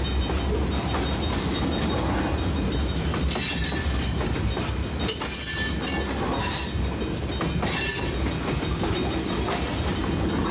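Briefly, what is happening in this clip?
SRY freight train.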